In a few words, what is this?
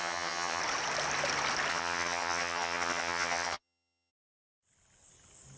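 water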